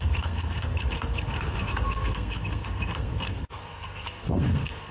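A pet grooming brush being stroked through a Persian cat's shedding coat, making quick sharp clicks about three to four times a second over a steady low hum. The clicking stops suddenly, and a single loud low thump comes near the end.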